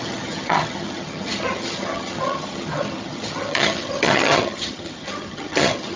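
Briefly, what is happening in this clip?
Slotted wooden spatula stirring vegetables in a frying pan, with irregular knocks and scrapes of wood against the pan over a faint steady sizzle.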